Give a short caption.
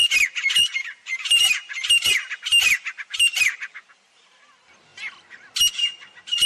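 Grey francolins (teetar) calling.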